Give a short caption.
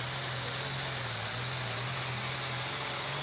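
John Deere 4455 tractor's turbocharged six-cylinder diesel running hard under load as it drags a tractor-pull sled. Its pitch wavers up and down through the pull, with a thin high whine over it.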